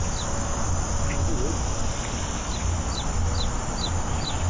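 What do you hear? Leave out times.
Small birds chirping.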